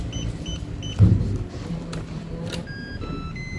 Sound effects > Other mechanisms, engines, machines
MECHLock-Samsung Galaxy Smartphone Automatic Nicholas Judy TDC
An automatic lock.
automatic-lock, beep, lock, Phone-recording, unlock